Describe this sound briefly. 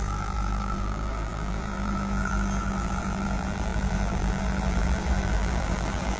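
JCB 3DX backhoe loader's diesel engine running steadily while the front loader bucket carries and pushes soil.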